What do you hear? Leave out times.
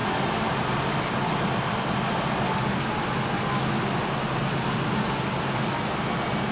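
Model train running: a long string of tank cars rolling steadily over the track and bridge, an even rumble with a hiss over it.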